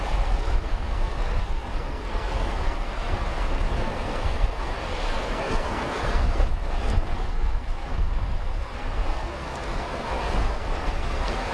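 Shallow river rushing over riffles, a steady wash of moving water, with wind buffeting the microphone in a low, uneven rumble.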